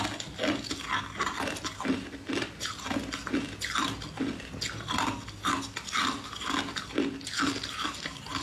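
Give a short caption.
A block of ice being bitten and chewed.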